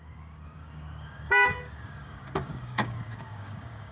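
A car horn gives one short toot about one and a half seconds in, over a low steady hum. Two sharp clicks follow as the car door is opened.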